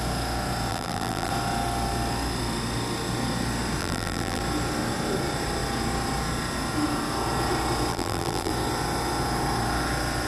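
Steady, unchanging hum from a standing EMU3000 electric multiple unit at an underground station platform, its on-board equipment running with several steady tones over a low drone.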